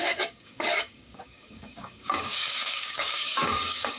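Chopped red onions sizzling in olive oil in a stainless steel pot while a wooden spoon scrapes and stirs them. A few short scrapes come first, then after a quieter second the steady sizzle starts, about two seconds in, with more stirring strokes.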